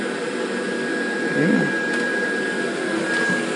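Small electric blower fan of an inflatable Christmas decoration running steadily: a constant hum and rush of air with a thin, steady high whine. It is a replacement fan, taken from another inflatable after the original burned out.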